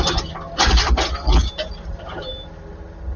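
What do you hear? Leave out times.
Excavator engine running steadily while its bucket scrapes and knocks against concrete and rubble in four loud bursts.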